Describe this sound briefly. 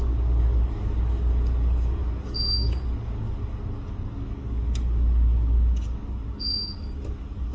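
Scattered small clicks and taps of hand tools and phone parts being handled during smartphone repair, over a low rumble and a steady hum.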